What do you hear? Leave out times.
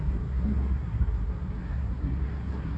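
Steady low rumble of distant city traffic.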